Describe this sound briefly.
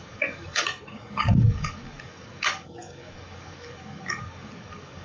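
Hard clicks and taps from a folding spoon being fitted onto the lid of an insulated soup thermos.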